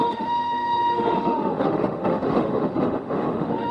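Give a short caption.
WAP-7 electric locomotive sounding its horn: two long blasts.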